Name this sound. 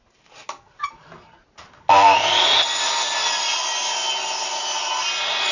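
mitre saw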